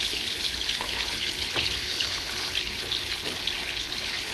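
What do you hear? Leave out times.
Tuna steaks searing in hot oil in a frying pan: a steady sizzling hiss with occasional small pops and clicks.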